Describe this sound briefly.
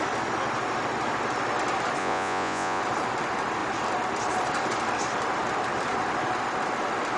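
Bus driving at a steady cruising speed: an even running noise of engine and tyres on asphalt, with a faint steady hum.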